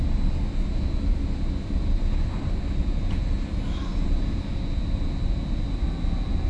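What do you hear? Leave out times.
Caltrain Stadler KISS electric multiple unit heard from inside a passenger car while under way: a steady low rumble of the running train.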